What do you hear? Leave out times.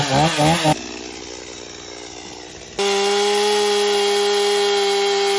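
Gas chainsaw revving up and down in short bursts.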